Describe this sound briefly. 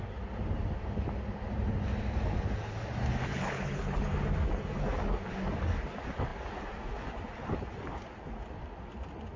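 Mercedes-Benz 560SL's 5.6-litre V8 running as the car drives, heard from inside the cabin over wind and road noise.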